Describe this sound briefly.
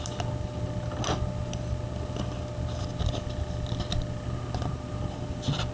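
Trading cards being handled and sorted by hand: faint, scattered clicks and scrapes of card stock, a few sharper ones here and there, over a steady low hum.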